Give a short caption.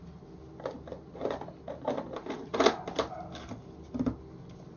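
Light clicks and knocks of hands handling a jar and leather on a workbench.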